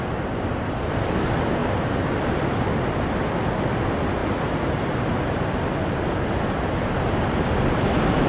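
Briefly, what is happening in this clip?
Ocean surf.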